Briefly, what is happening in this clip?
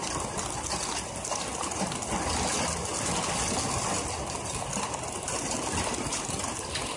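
Heavy rain drumming on the window ledge and on the phone recording it: a dense, steady patter of drops.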